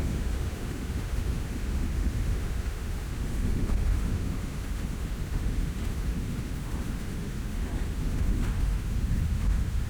Beselich Niedertiefenbach - rainy afternoon in garden
a rainy afternoon in the garden, thunder and rain
(Sony PCM D50, DPA4060)
Beselich, Germany, 13 July 2014